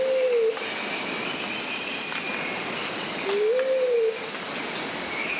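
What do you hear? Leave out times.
Luzon bleeding-heart pigeon calling.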